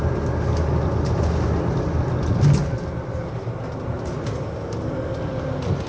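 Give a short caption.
Tram running along street track, heard from inside the car: a steady low rumble.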